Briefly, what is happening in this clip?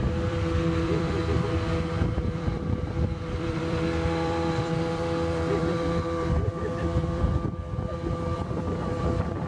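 Outboard motor of a boat running steadily at towing speed, with wind buffeting the microphone and water rushing in the wake.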